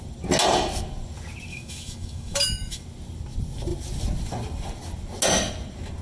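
Two sharp metallic clanks, about half a second in and again near the end, as hand tools knock against the steel fuel line fittings at the fuel tank of a 1990 Chevrolet C1500.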